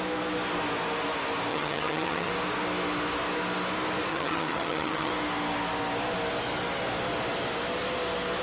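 Supercharged engine of a modified 4x4 pulling truck running hard at a steady high pitch as it hauls the sled. The engine note drops sharply at the very end.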